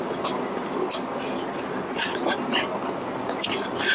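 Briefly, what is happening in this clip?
Close-miked chewing of a soft steamed bun (mantou), with many short wet mouth clicks and smacks scattered throughout.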